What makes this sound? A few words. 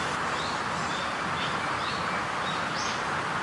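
bird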